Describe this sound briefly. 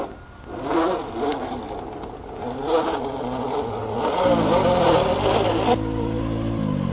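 RC rock crawler's electric motor and shaft-drive gears whining in short bursts as the throttle is pulsed over rocks, its pitch rising and falling, with a thin steady high whine.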